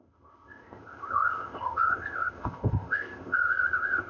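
A person whistling a wandering run of short notes, some held with a wavering trill, over a low background rumble, with a brief knock about three seconds in.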